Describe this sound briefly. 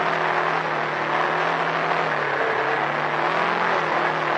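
Polaris RZR 1000 side-by-side's parallel-twin engine running at a steady cruising pace, heard from inside the cab, its note dipping and picking up again a few times along with tyre and rattle noise.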